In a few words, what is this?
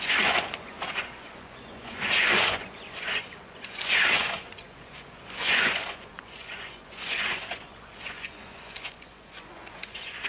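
scythe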